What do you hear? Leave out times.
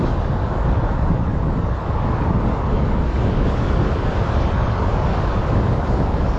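Steady low rumble of a car driving on city streets: tyre and road noise mixed with wind on the microphone.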